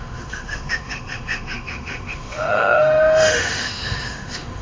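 A man groaning in his sleep: a drawn-out, whiny groan about halfway through, after a quick run of about a dozen short, high-pitched pulses.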